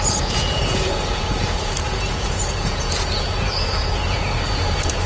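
Diesel locomotive's engine rumbling low and steady as it slowly approaches, with birds chirping and a thin steady high tone above it.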